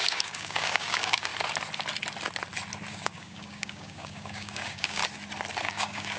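Irregular light crackles and clicks over a faint, steady low hum.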